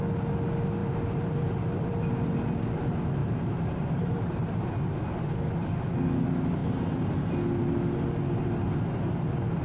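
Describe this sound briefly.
Steady cabin roar of a Boeing 747-400 in cruise, heard inside the economy cabin: engine and airflow noise, deep and unbroken.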